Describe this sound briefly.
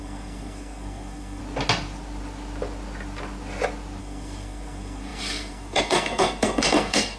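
Parts of an old upright vacuum cleaner's base, including the brush roller, being lifted out and handled: scattered hard knocks, clicks and rattles.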